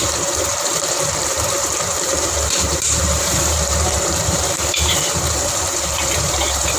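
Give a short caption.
Tomato-and-onion curry gravy sizzling steadily in a metal pot as spice powder is added.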